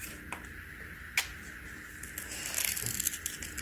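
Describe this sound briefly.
Small pink-handled child's scissors snipping printer paper, with paper rustling as the sheet is turned.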